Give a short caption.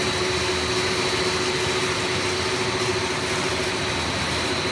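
AB co-extrusion LDPE blown film line running: a steady machine drone with a constant hum and a faint high whine.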